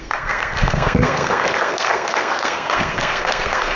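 Small audience applauding: the clapping breaks out just after the start and keeps up steadily.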